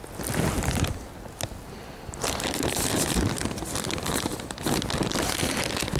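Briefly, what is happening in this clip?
Plastic and paper ration-pack packaging crinkling and being torn open as it is handled, in uneven spells with short pauses.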